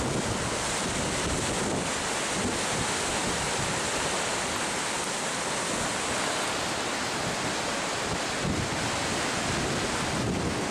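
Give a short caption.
Rushing whitewater of an artificial concrete slalom channel, a loud steady roar of churning rapids.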